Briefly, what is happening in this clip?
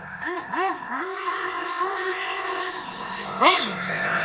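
Kyosho Inferno ST nitro RC truck's Dynamite .26 glow engine with an aftermarket tuned pipe, revving in quick throttle blips that sweep sharply up and down in pitch, dropping back to a steady idle between them, with longer high-rev runs in places.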